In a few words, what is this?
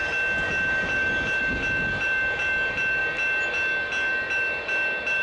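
crossing bell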